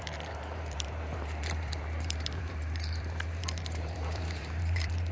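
Light, scattered metallic jingling and clinking of small metal pieces, over a steady low rumble, during a walk with a dog on a leash.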